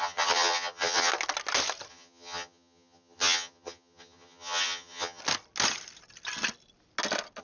Sound effects > Natural elements and explosions
Recorded that sound by myself with Recorder - H1 Essential